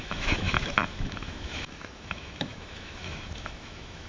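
Handling noises as a caught trout is brought in by hand and grabbed. About a second and a half of rustling and knocking starts just after the beginning, then scattered light taps and clicks follow.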